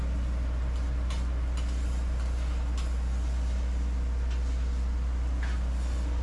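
Steady loud, low machine drone of a food truck kitchen, with about five short metal clicks of spatulas striking the hibachi flat-top griddle as fried rice is worked.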